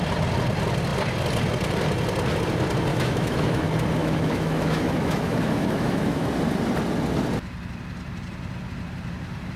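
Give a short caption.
Diesel locomotive engine running steadily with a low, even drone.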